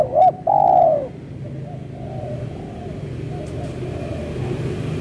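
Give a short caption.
Spotted dove cooing.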